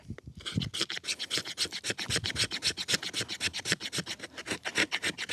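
Demko FreeReign knife blade scraping a fatwood stick in quick, even strokes, rasping off fine resinous shavings as fire-starting tinder.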